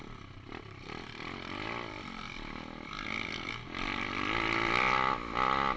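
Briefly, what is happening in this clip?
Dirt bike engine revving, its pitch rising and falling again and again as the throttle opens and closes.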